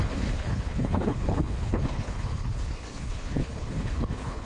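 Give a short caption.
Wind buffeting a bike-mounted camera's microphone while a mountain bike rides fast down a dirt trail, with tyres rolling over packed dirt and frequent short rattles and knocks from the bike over bumps.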